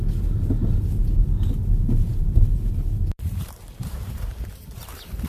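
Steady low rumble inside a running car's cabin with a few small knocks, cutting off abruptly a little over three seconds in; after that, quieter outdoor sound with a few soft thumps.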